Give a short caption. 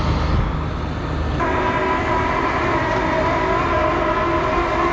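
Tractor engine running steadily.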